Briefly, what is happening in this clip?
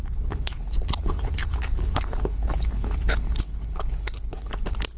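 Close-up mouth sounds of a crusty sweet bread being bitten into and chewed, full of irregular sharp crackles, over a steady low hum.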